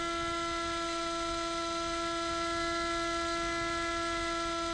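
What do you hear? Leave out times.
Spyhawk RC plane's electric motor and propeller, a steady high whine close to the microphone.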